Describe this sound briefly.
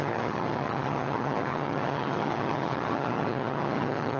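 Steady road-traffic noise with a constant low hum.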